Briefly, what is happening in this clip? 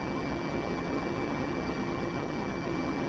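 F-16 fighter in steady flight heard from inside the cockpit: the jet engine and rushing air make a constant, even noise, with a thin high whine held steady over it.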